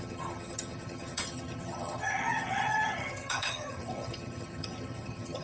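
A rooster crowing once, about a second long, starting about two seconds in. A few sharp clicks sound around it, the loudest just after the crow.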